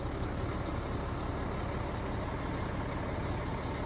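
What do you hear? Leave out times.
Caterpillar C10 inline-six diesel in a 2000 Peterbilt 379 idling steadily, heard from inside the truck's cab.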